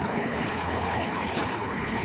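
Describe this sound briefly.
Road traffic passing close by: car engines and tyre noise.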